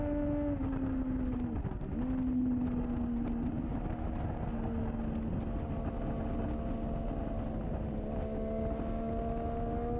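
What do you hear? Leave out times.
2014 Triumph Daytona 675R's inline three-cylinder engine running hard on track, its note rising and falling with the throttle and dipping briefly several times at gear changes, over a steady rush of wind noise.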